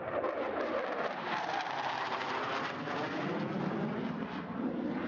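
Twin RD-33 turbofan engines of a MiG-29 fighter in a display pass: loud jet noise with a rough crackle, its pitch sliding lower over the second half as the jet goes by.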